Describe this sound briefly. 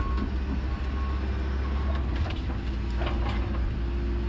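Diesel engine of heavy land-clearing equipment running steadily, heard from inside a machine cab.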